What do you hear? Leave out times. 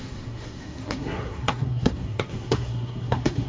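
A large butcher's knife cutting goat meat on a wooden chopping block.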